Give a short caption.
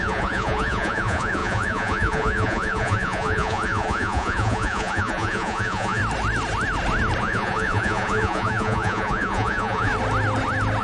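Emergency vehicle siren sounding a fast up-and-down yelp, over the low steady running of vehicle engines.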